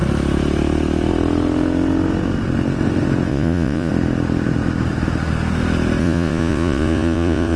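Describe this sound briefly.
KTM 500 EXC single-cylinder four-stroke dirt bike running an FMF exhaust with the dB killer removed, ridden hard. The engine pitch rises and falls again and again as the throttle opens and closes, with the exhaust echoing off a rock wall beside the road.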